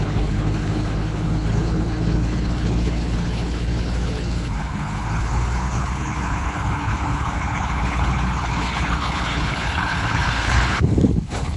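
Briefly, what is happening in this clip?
Tractor's diesel engine running steadily.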